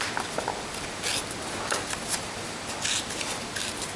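Double-sided patterned paper being torn by hand, a few short ripping sounds, the sharpest about one and a half seconds in.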